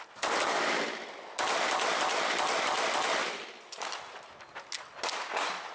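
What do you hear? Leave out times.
Competition handgun fired in several strings of rapid shots, separated by short pauses as the shooter moves between target arrays, with each shot ringing off the range walls.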